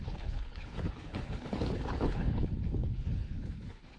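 Strong wind buffeting the microphone, over the rattle and knocks of a suspension mountain bike's tyres and frame riding across a rocky trail.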